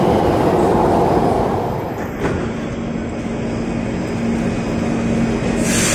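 Singapore MRT train running past platform screen doors with a heavy rumble for about three seconds. After a cut, a C151 train departing the platform, with a quieter rumble and a steady low hum, and a short burst of hiss near the end.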